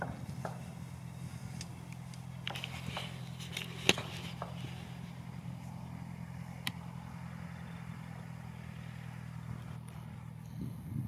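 Socata TB-10 Tobago's four-cylinder piston engine and propeller idling, heard from a distance as a steady low drone. A few sharp clicks cut across it, the loudest about three and a half seconds in and another about six and a half seconds in.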